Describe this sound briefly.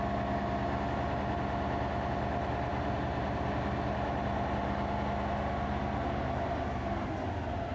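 Truck-mounted mobile crane's diesel engine running steadily while it hoists a load.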